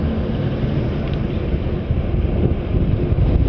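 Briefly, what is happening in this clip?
Wind rushing over the microphone of a camera on a moving mountain bike, mixed with tyre rolling noise.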